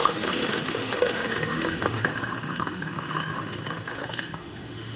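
Syrup from a can of fruit being poured into a plastic pitcher, splashing and trickling steadily and easing off near the end as the can drains.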